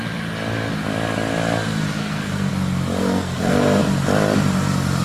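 Small 70cc Dirt Runner dirt bike engine running as the bike rides up the street, its note swelling a few times with the throttle and loudest about three and a half seconds in.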